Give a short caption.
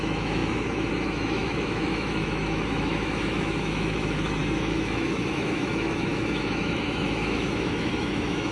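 Steady diesel engine noise from a Sonalika tractor idling close by.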